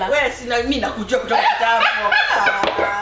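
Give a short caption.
Women talking in conversation, one voice following another without a break.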